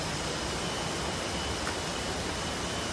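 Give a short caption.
Tropical forest ambience: a steady high-pitched whine of insects over an even rushing hiss, unchanging throughout, with a faint tick or two.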